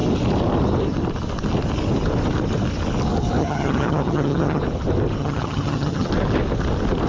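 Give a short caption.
Mountain bike riding fast down a rocky singletrack: tyres crunching over loose stones and the bike rattling with many small knocks, under heavy wind noise on the microphone.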